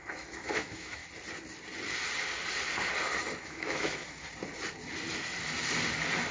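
Yellow foam car sponge squeezed and wrung by hand in thick soap lather, the foam squishing and crackling in slow waves. A sharp click shortly before the end is the loudest moment.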